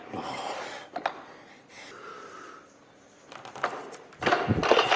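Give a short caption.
A weightlifter breathing hard and sniffing in sharp, forceful bursts while gearing up for a maximal lift, with a few dull thuds.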